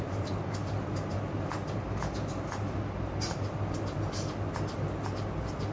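Kitchen scissors snipping broccoli into small pieces: a series of irregular, sharp snips over a steady low hum.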